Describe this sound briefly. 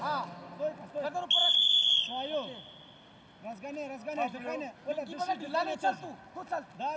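Wrestling referee's whistle: two short shrill blasts.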